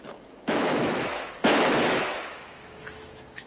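Two revolver shots about a second apart, the second louder, each ringing out with a long echo.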